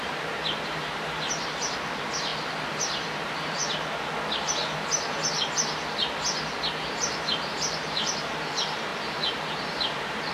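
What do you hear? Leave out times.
Sparrows chirping continually, a running series of short high chirps, over a steady low background hum.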